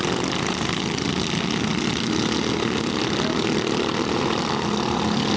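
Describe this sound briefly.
A pack of 13 hp racing go-kart engines.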